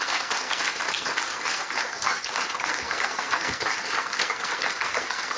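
Audience applauding: a dense patter of many hands clapping, which cuts off suddenly near the end.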